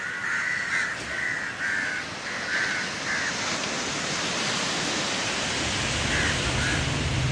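Crows cawing repeatedly over the steady wash of surf, the cawing fading about three seconds in and returning briefly near the end, while a low rumble builds over the last few seconds.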